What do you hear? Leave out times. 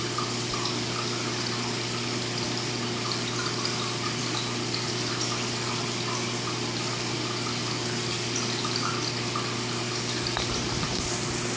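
Steady trickling and splashing of water circulating through a saltwater reef aquarium, over a constant low hum from its pumps.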